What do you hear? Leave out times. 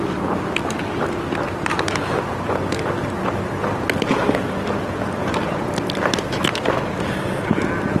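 Scattered sharp pops of baseballs smacking into leather gloves, about a dozen, irregularly spaced. They sit over a steady open-air ballpark background with faint distant voices.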